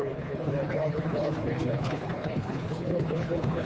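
Indistinct voices of people talking, with scattered faint thuds of a horse's hooves cantering on dirt footing.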